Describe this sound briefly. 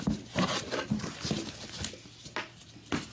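Cardboard box and paper packaging being handled while a microphone is unboxed.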